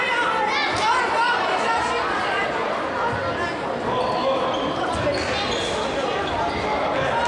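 Spectators chattering in the echoing sports hall, with the thud of a handball bouncing on the court floor now and then.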